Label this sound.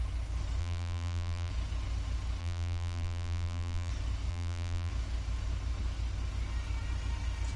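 train whistle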